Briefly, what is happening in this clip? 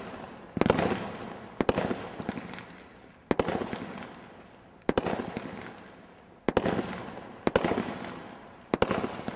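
Brothers Pyrotechnics 'Lightning Strike' 24-shot Category 3 combination roman candle barrage firing.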